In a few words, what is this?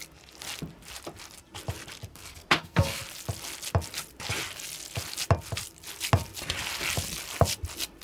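water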